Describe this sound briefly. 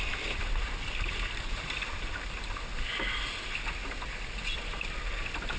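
Low rumble of wind and water around a small sailboat, with scattered light clicks of a line and deck fittings being handled at the bow, and one sharper click late on.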